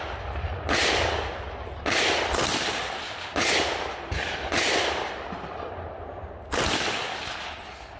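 Rifle fired about seven times at an uneven pace, two of the shots close together. Each sharp crack trails off in an echo, and the last comes after a pause of about two seconds.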